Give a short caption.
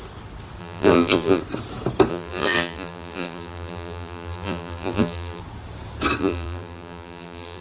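Steel clutch parts clinking and clacking as the forward clutch piston of a John Deere 310D backhoe's reverser is handled and pressed into its clutch drum by hand.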